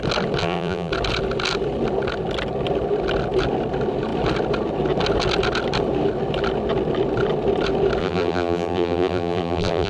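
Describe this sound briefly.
Giant Trance X0 full-suspension mountain bike rolling fast down dirt singletrack, heard through its bike-mounted camera: the frame and parts rattle and clatter constantly over the bumps, over the noise of the tyres on dirt.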